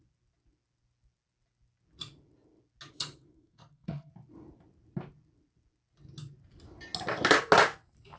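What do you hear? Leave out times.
Small metal hand tools, an Allen key and a screwdriver, clicking and knocking against a rifle's handguard and a tabletop while M-LOK mount screws are tightened.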